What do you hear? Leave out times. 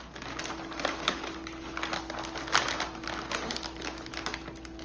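A foil-lined plastic snack bag of shrimp crackers crinkling and rustling in gloved hands as it is turned over and handled. The crackling is irregular and runs almost throughout.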